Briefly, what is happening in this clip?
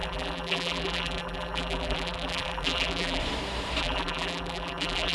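NOHAB 100-series diesel railcar running along the line: a steady engine and rolling noise, with repeated clicks of the wheels over rail joints.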